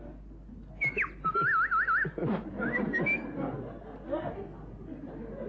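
A person whistling: a quick falling whistle about half a second in, then a warbling whistle, then a few short rising whistle notes, over a murmur of voices.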